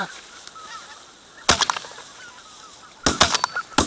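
Shotgun shots fired at geese flying high overhead: one shot a little under two seconds in, a quick cluster of shots around three and a half seconds, and another near the end. Wild geese honk faintly at the start and between the shots.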